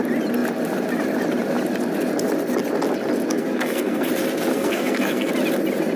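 Rustling and soft knocks of bed linen, a pillow being pushed into its pillowcase, loudest about two and a half seconds in. Underneath is the steady noise inside a sleeper-train carriage.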